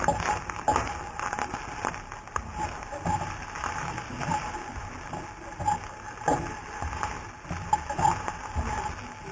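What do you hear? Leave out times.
Bacon and garlic sizzling and crackling in a frying pan, with sharp clicks and knocks of a spatula against the pan.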